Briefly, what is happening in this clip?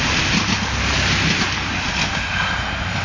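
Red diesel railcar passing close by on a single-track branch line.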